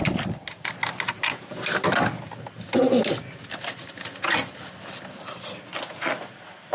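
Irregular metallic clicks and clinks of hand tools working on an engine: a socket ratchet on a bolt and metal parts knocking together, with a few brief ringing taps.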